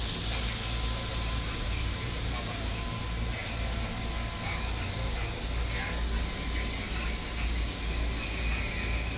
白沙尾觀光港, Hsiao Liouciou Island - In the cabin
In the cabin